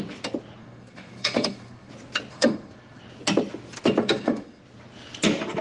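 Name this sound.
ratchet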